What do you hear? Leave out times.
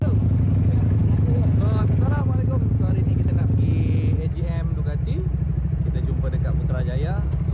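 Ducati motorcycle engines idling loudly close by, a dense low, pulsing rumble.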